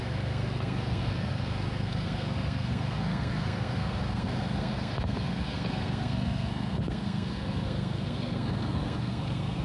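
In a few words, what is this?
ATV engine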